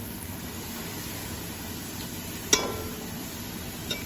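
Sliced onions frying in oil in a metal pot with a steady hiss, nearly golden brown. A slotted metal spoon strikes the pot once with a sharp, ringing clank about two and a half seconds in, and taps it lightly near the end.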